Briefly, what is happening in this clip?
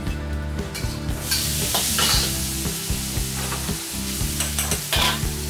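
Meat and chopped chillies sizzling in hot oil in a carbon-steel wok, with a metal ladle tapping and scraping the wok as it stirs.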